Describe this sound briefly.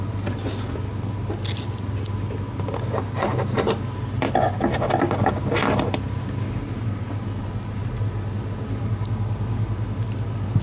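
Close handling noises.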